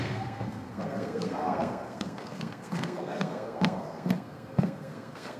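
Volleyballs being hit and bouncing on a hardwood gym floor: a scattered series of sharp thuds, several more than half a second apart, echoing in the large hall, with players' voices chattering in the background.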